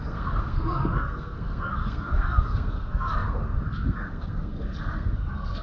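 Crows cawing repeatedly, many short calls overlapping, over a steady low rumble.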